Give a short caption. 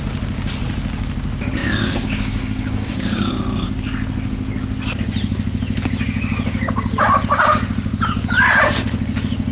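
Chickens clucking.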